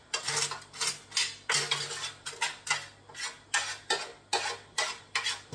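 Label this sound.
spoon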